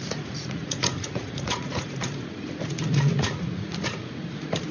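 Mountain bike rear hub clicking in irregular runs of ticks as the pedals are ratcheted back and forth while the rider balances in place. There is a brief low vocal sound about three seconds in as the front wheel is lifted onto a wooden box.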